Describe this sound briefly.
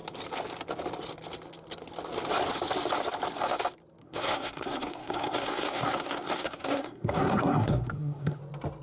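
Breakfast things being taken out of small cupboards: plastic bowls and a plastic spoon clattering, cupboard doors and drawers knocking, and several bursts of rustling and crinkling from handling, mixed with many small irregular clicks.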